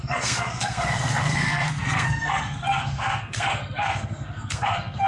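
Chickens clucking in a steady run of short calls, with a drawn-out rooster crow about half a second in and a few sharp clicks.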